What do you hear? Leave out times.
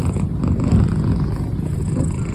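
Domestic cat purring steadily as its head and chin are stroked.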